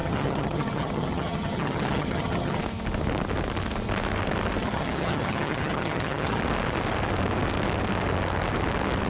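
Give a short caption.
Quadcopter drone's motors and propellers running steadily, heard through the GoPro mounted on the drone, with wind noise on the microphone. The low hum shifts slightly in pitch a few times.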